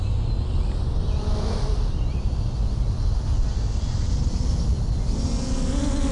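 Multirotor drone's propellers buzzing at a distance as it flies. The hum grows louder near the end as the drone comes closer.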